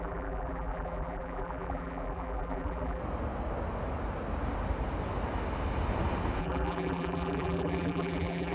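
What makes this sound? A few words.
freight train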